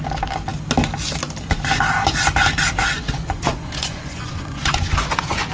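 Black cardstock being handled and folded along its score lines by hand: quiet paper sliding and rubbing over a craft mat, with a few light taps.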